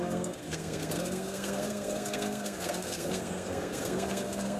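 Rally car engine running hard on a gravel special stage, its pitch dropping and climbing in steps with gear changes and throttle lifts, then holding high for a few seconds. Short ticks of gravel striking the car are scattered throughout.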